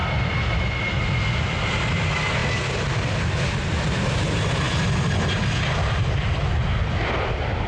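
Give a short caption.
A Boeing 737-800's twin CFM56-7B turbofans at takeoff thrust as the jet rolls, lifts off and climbs away: a deep, steady rumble under a high fan whine.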